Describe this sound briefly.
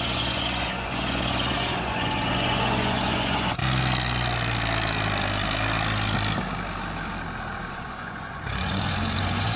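Massey Ferguson 240 tractor's three-cylinder diesel engine running under load while it pulls a trailer heaped with soil. The engine note climbs and drops a few times and changes abruptly several times.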